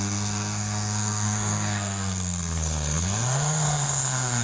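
Off-road cage buggy's engine working hard under load on a climb: held at a steady pitch, dipping about three seconds in, then revving up sharply and easing off again near the end.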